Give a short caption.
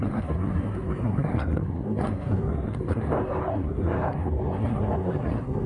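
Wind rushing over an action camera's microphone as a mountain bike rides fast down a dirt jump trail, with tyres crunching on dirt and the bike rattling over bumps.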